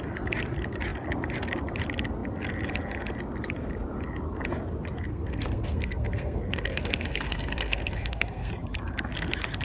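Spinning reel being cranked, its gears and anti-reverse making dense, rapid fine clicks.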